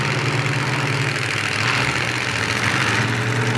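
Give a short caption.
Engines of several full-size demolition derby cars running loud and revving, rising and falling in pitch as the cars drive and push through the mud.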